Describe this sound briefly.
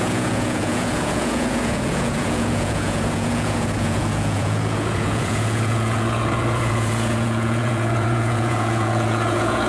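Engines of river cargo boats running steadily as they pass close by, with churning, rushing water along their hulls.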